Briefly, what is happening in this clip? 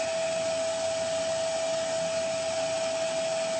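Carpet shampooer's suction motor running steadily, a constant whine over the rush of air through its hose and hand tool.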